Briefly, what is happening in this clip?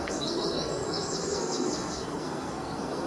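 Lakeside park ambience.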